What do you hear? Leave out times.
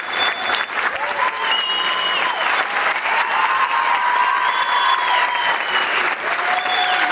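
A theatre audience applauding steadily, with voices calling out and cheering over the clapping throughout.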